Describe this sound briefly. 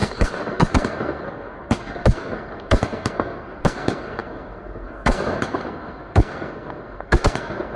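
Aerial fireworks display.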